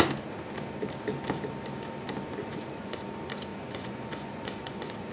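Torx screwdriver working a screw out of a Mac mini's case: faint scattered metal clicks and ticks, with one sharper click just after the start.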